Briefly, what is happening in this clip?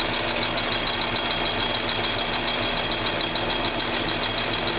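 Metal lathe running under power with its chuck spinning as a turning tool takes a pass, reducing a shoulder on a small part. The sound is steady and unchanging, with several constant tones.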